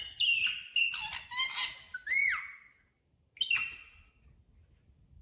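Rose-ringed parakeet (Indian ringneck) giving a quick run of high chirps and squawky calls, with a whistled note that rises and falls about two and a half seconds in, then one more sharp call after a short pause.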